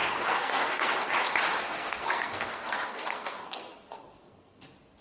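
Audience applauding, a dense clatter of many hands that dies away about four seconds in, followed by a few faint taps.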